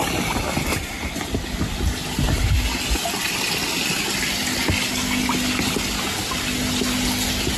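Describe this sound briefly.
Steady running, trickling water with a low steady hum underneath, and scattered light clicks and rustles of handling.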